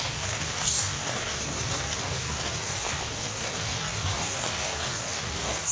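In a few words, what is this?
hiss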